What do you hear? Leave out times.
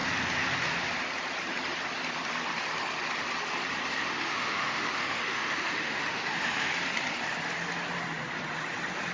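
HO scale Stewart Hobbies model locomotives running on the layout: a steady whir and rush of motors and wheels rolling on the rails.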